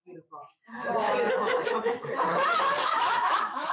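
A group of people bursting into loud, high-pitched laughter about a second in, which lasts until just before the end.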